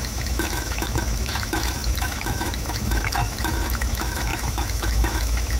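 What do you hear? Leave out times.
Cat lapping water from a thin trickle running out of a kitchen faucet: many quick, soft, wet tongue clicks over the faint sound of running water.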